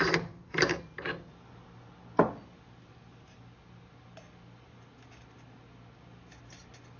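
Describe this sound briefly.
Knurled stainless steel chamber lid of a critical point dryer being unscrewed by hand after the run.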